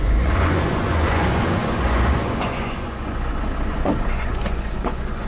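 MAN TGL lorry's six-cylinder diesel idling steadily, with a hiss of escaping air for the first couple of seconds from an air leak at the driver's seat, and a few light clicks near the end.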